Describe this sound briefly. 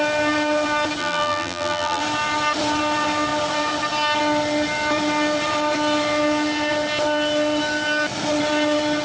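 CNC router spindle whining at a steady, unchanging pitch as its bit cuts into a wooden panel, with the rough noise of the wood being milled underneath.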